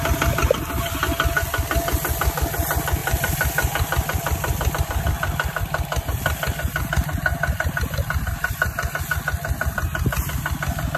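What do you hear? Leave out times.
Single-cylinder diesel engine of a two-wheel walking tractor running steadily, with a fast, even pulsing beat.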